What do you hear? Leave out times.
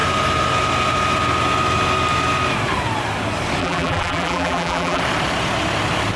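A 2008 International 7500 crane truck's diesel engine runs at raised speed with a steady high whine from the hydraulics while the National crane boom is worked.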